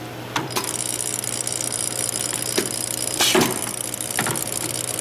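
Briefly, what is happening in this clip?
Automatic tapping and drilling machine running.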